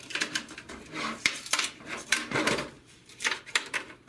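Hard plastic clicking and clattering, a dozen or so irregular sharp clicks, as snap latches on an HP DeskJet 2130's plastic chassis are released and the paper-path sensor board is worked free.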